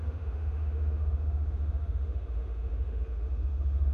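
Low, steady rumble of a running vehicle engine, with a faint steady hum through the middle.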